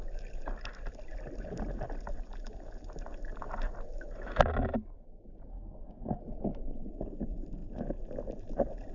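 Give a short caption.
Underwater sound picked up by an action camera on a pole: a muffled, steady rush of water with scattered small clicks and knocks.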